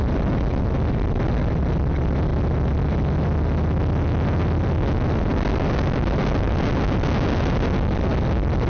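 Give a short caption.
Yamaha XVS1300's V-twin engine running steadily while the motorcycle is ridden, its low engine note mixed with a constant rushing noise.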